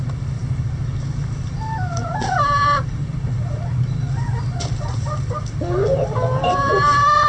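Rooster crowing: a short wavering call about one and a half to two and a half seconds in, then a longer, louder crow that rises and is cut off abruptly near the end, over a steady low hum.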